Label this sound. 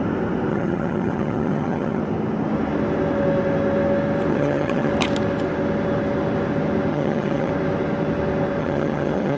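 engine noise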